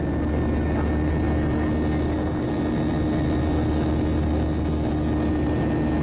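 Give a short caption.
Boeing 737-800's CFM56-7B turbofan engines at climb thrust, heard from inside the cabin. A loud, steady rumble with a low hum and a thin high whine held throughout.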